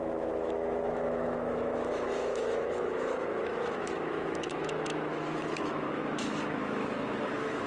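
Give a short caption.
Eurocopter EC145 twin-turbine helicopter approaching and descending: a steady turbine and rotor hum that grows louder throughout.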